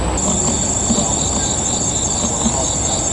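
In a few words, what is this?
insects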